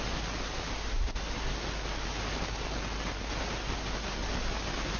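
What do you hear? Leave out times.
Steady loud hiss spread evenly across the range, with a low hum beneath it: the noise floor of the recording microphone with no speech over it.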